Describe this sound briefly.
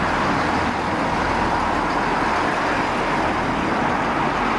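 Loud, steady noise of vehicles running close by.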